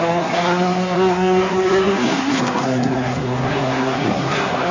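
Several racing saloon cars' engines running at high revs as a pack races past, their overlapping engine notes holding roughly steady with slight rises and falls.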